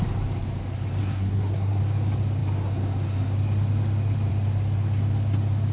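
Toyota FJ Cruiser's engine running with a steady low drone, heard from inside the cabin as the truck crawls slowly along a waterlogged trail. A single short knock right at the start.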